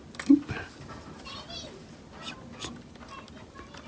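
Steel tweezers clicking against a small mechanical watch movement as a bridge is worked loose. There is one sharp click about a third of a second in, then a few faint light ticks and scrapes of metal on metal.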